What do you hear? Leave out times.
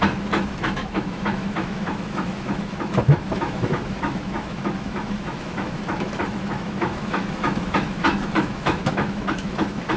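A sailboat's halyard clanging against the mast in the wind.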